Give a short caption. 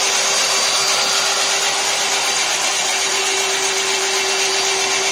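Belt-driven electric mini chaff cutter (toka) running steadily, its flywheel cutter chopping dry straw fed in by hand. There is a constant hum and a steady cutting noise, with no stops.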